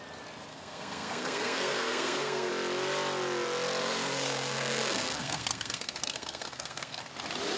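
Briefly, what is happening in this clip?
Drag-racing car engines at full throttle. First comes a pass heard down the strip, its engine note loud and wavering.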